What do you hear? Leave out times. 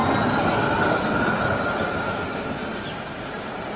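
Electric tram passing close by, its drive giving a rising whine over the rumble of its wheels on the rails, fading as it moves away.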